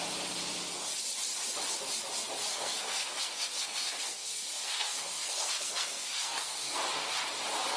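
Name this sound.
air blow gun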